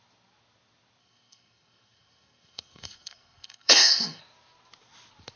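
A person coughing once, loud and close to the microphone, about three and a half seconds in, with a few light clicks just before it and a smaller cough or throat-clearing about a second later.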